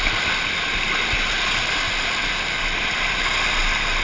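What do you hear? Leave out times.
Steady rush of fast, flood-swollen whitewater around a kayak, heard muffled through a GoPro camera's housing.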